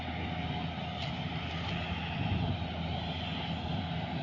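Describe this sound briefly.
New Holland TC56 combine harvester's diesel engine running steadily while the machine moves across the field.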